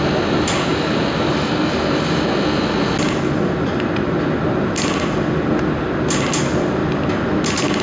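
Handheld laser welder tacking a steel corner joint: about five short, sharp crackling bursts as the laser fires each tack spot, over a steady background hum.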